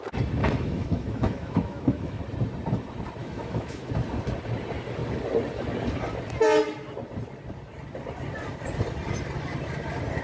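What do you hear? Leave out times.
Indian Railways express passenger coach running along the line, heard from its open door: a steady rumble of wheels and rushing air with clickety-clack over the rail joints.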